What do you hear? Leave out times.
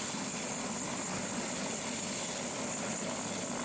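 Bell 206-type light turbine helicopter running on the ground with its rotors turning, a steady high turbine whine over the rotor noise.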